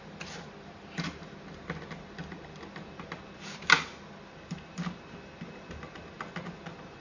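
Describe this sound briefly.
Hand screwdriver tightening screws into a white plastic outdoor radio enclosure: irregular small clicks and scrapes, with a few louder knocks of the plastic case.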